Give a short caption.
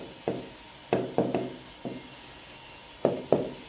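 Pen tip tapping and sliding on an interactive touchscreen display while words are handwritten: about a dozen faint, irregular taps.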